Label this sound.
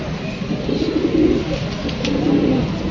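pigeon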